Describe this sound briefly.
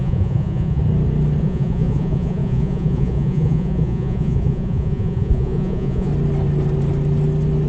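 Polaris RZR side-by-side's engine running steadily while driving a dirt trail, heard from the cab.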